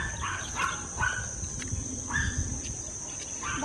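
A dog giving short, high barks, about six of them, with a pause in the middle.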